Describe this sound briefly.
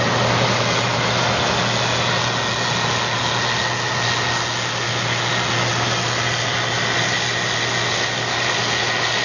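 Case IH combine harvesting corn, its diesel engine and threshing machinery running steadily as it drives past, with a low drone, a steady high whine and a dense rushing noise.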